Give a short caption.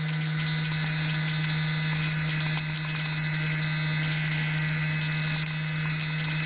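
Radio-controlled airboat's motor and pusher propeller running at a steady speed, heard close from a camera mounted on the boat.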